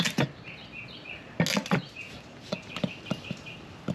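Plastic ketchup squeeze bottle sputtering as it is squeezed upside down into a bowl: short, irregular splats and squirts of ketchup and air, in clusters near the start and about one and a half seconds in, then single spurts.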